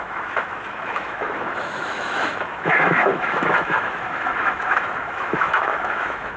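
Wind buffeting the microphone and choppy sea water washing against a small boat, louder for a moment about two and a half seconds in, with a few sharp clicks.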